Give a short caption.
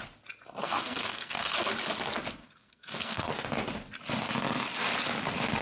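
Packaging being crumpled and torn open around a cushion.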